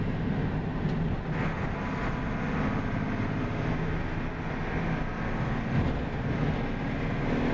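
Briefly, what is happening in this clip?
Mercedes-Benz OF 1721 bus's six-cylinder diesel engine running steadily.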